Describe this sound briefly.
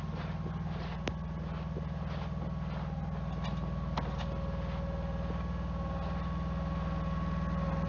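Yanmar mini excavator's diesel engine running steadily as it digs, with a steady whine above the engine hum and a few scattered knocks.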